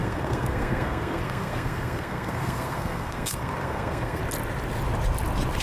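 Outdoor wind noise on the microphone, a steady low rumble, with one short sharp click about three seconds in.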